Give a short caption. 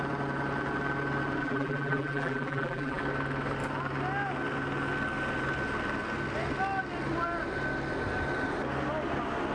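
A loud, steady engine drone with a constant low hum.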